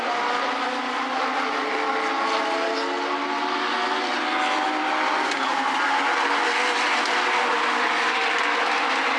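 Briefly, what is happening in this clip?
Several Legends race cars running at racing speed, their Yamaha four-cylinder motorcycle engines overlapping as the cars lap past, each engine's pitch rising and falling.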